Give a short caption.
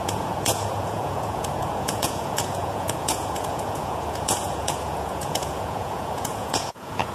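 Campfire crackling faintly: irregular sharp pops and snaps of burning wood over a low hiss.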